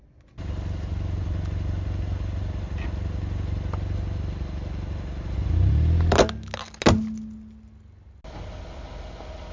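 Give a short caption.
A car's tyre rolls slowly over plastic toys, which crack and snap under its weight, while the car's engine runs with a steady low rumble close by. Several crushings follow one after another.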